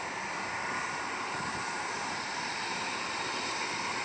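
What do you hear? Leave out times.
Boeing 767-300's Rolls-Royce RB211 jet engines whining steadily as the airliner taxis.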